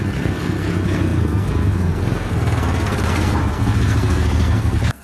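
Honda Foreman 450 ATV's single-cylinder four-stroke engine running as the quad drives in, growing louder as it approaches. The sound cuts off abruptly about five seconds in.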